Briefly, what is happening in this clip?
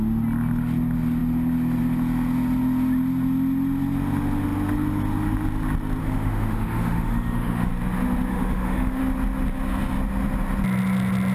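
Sea-Doo GTR 230 personal watercraft's supercharged 230-hp Rotax engine running hard at high speed, heard from on board with rushing wind and water.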